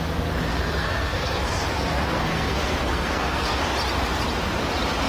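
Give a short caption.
Steam locomotive No. 705 rolling slowly, with a low rumble and a steady steam hiss. Short high clicks come and go.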